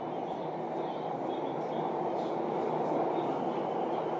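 Bangkok MRT Blue Line metro train running, heard from inside the carriage as a steady noise that grows slightly louder.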